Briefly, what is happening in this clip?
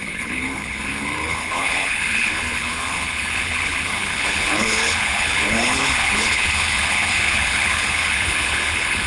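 Yamaha YZ250 two-stroke dirt bike engine revving up and down in repeated sweeps as it is ridden along a trail, with wind rushing over the bike-mounted microphone.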